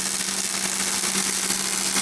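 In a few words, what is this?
welding arc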